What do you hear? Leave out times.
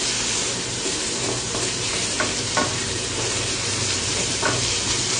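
Egg bhurji sizzling in a nonstick frying pan as a wooden spatula stirs and scrapes through it, with a few sharp taps of the spatula against the pan.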